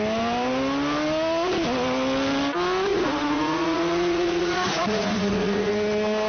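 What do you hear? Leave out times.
Sportbike engine, very loud, under hard acceleration from a launch.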